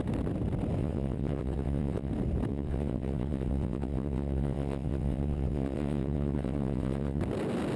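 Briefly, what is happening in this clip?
Loud, steady rush of freefall wind buffeting the camera microphone during a tandem skydive.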